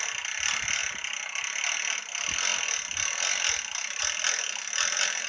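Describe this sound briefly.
Hand-cranked gear winch on a homemade wrecker boom being cranked, its gears and ratchet pawl clicking rapidly and without a break as the boom is let down.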